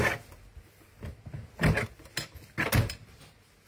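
Rexel ClassicCut guillotine trimmer's blade arm chopping down through stamp rubber onto the base: two sharp clunks about a second apart, with lighter knocks between them.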